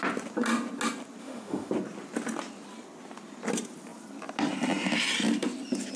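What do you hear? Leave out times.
A ceramic plate and a metal cake tin knocking and clinking as the plate is laid over the tin and the tin is turned upside down onto it to release the cake, with about seven separate knocks and a short scrape.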